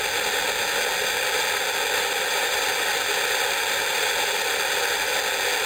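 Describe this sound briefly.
Steady hiss of radio static from a receiver with no usable signal: the walkie-talkie's unstable transmitter has drifted out of the receiver's passband.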